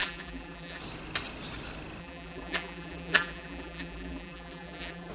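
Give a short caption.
Hard plastic toy airliner being handled: scattered light clicks and taps of the plastic body under the fingers.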